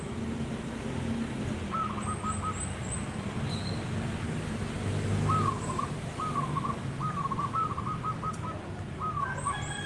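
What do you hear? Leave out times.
Zebra doves (perkutut) cooing.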